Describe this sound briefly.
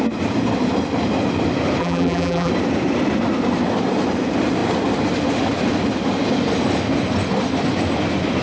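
Freight train of empty log wagons rolling past at close range: a steady loud rumble of steel wheels on the rails with a clickety-clack over the rail joints.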